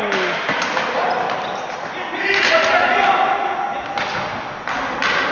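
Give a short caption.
Ball hockey play on a gymnasium floor: repeated sharp cracks of sticks hitting the ball, echoing in the hall, with players shouting.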